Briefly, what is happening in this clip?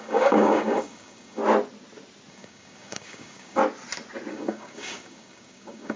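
Handling noise from an Askania Taifun chronograph wristwatch.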